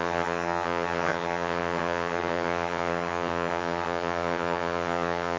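Steady, even rush of fast-flowing river water, with one light click about a second in.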